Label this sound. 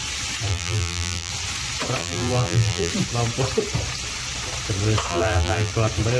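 frying food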